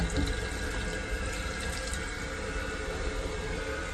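Water running from a train toilet's push-button tap into the steel-and-plastic washbasin and over a hand, over the steady low rumble of the train.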